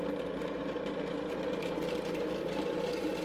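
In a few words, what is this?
grain grinder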